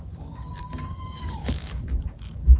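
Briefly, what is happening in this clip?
Scattered small clicks and handling noises on a watchmaker's bench.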